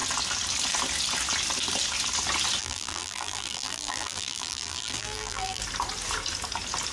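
Kikiam (fish-ball rolls) deep-frying submerged in hot oil in a pan: a steady sizzle with scattered sharp crackles and pops from the bubbling oil.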